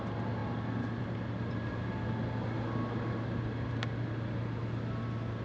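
Steady low mechanical hum under an even wash of background noise, with one sharp click about three and a half seconds in.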